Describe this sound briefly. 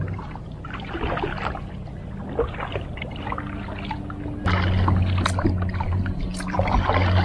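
Kayak paddle strokes dipping and splashing in the water.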